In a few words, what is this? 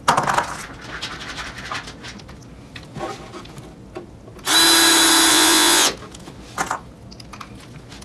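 drill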